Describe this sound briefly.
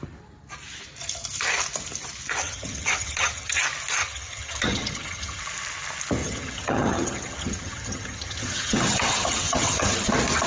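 A wooden spatula scraping and knocking spice paste out of a stone mortar.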